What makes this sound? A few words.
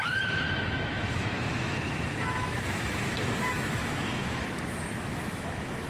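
siren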